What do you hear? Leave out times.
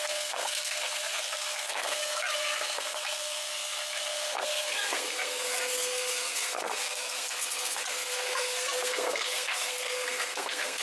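Plastic glue spreader scraping and squeaking across wooden slats while glue is worked over them.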